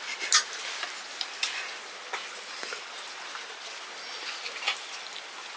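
A steel spoon clinking against a steel bowl in a few sharp, scattered clicks, over a steady soft hiss.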